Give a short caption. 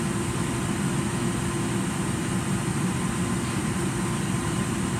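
Steady hum and rush of a central air-conditioning air handler running, heard through the ceiling return-air grille, with a few faint steady tones over it.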